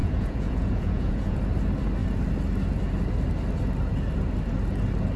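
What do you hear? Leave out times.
Steady low rumble of wind on the microphone in a snowstorm.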